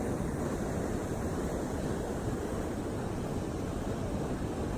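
Steady rushing noise of wind buffeting the microphone over moving river water, heaviest in the low range with no distinct events.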